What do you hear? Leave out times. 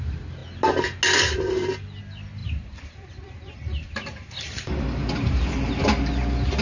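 Hand pump being worked: repeated metallic clanks of the handle strokes over water pouring from the spout into a steel bucket.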